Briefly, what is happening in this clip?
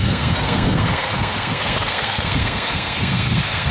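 Sikorsky S-76 air ambulance helicopter setting down and running on the ground: a steady loud rotor beat with turbine noise.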